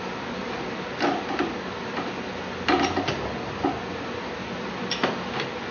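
Wrench and steel parts clinking as the rear brake caliper bracket is unbolted from a 1980 Harley-Davidson FLT's swing arm: a few scattered short metallic clicks and clinks, the busiest run about halfway through.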